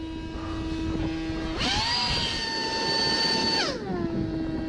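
Small electric motor whining steadily. About two seconds in its pitch sweeps sharply up and holds, then about four seconds in it glides back down to the lower pitch.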